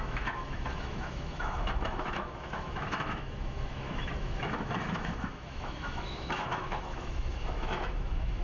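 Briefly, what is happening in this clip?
Shantui ME210LC-1 crawler excavator's diesel engine running steadily under load, with irregular rasping bursts over it as the bucket works the soil bank.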